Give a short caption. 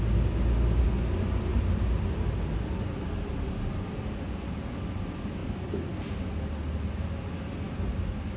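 Cabin sound of a New Flyer Xcelsior XN40 city bus underway.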